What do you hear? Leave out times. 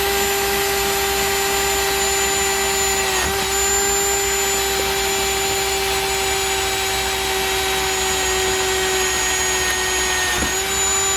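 Bauer 20V cordless drill running at a steady whine as it bores a bolt hole through the steel tube of an ATV spreader mount.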